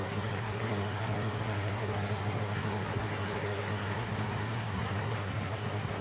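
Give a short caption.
Large enclosed generator set running steadily: a constant deep engine hum with a thin steady whine above it.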